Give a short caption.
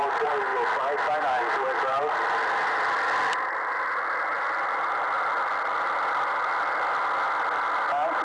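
Shortwave amateur radio transceiver tuned to 14.160 MHz on the 20 m band. It gives out a steady hiss of band noise with a weak single-sideband voice coming through it in patches.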